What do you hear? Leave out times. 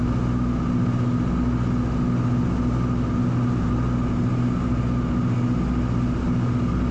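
Ford Tri-Motor's radial piston engines and propellers droning steadily in cruise flight, heard from inside the cabin.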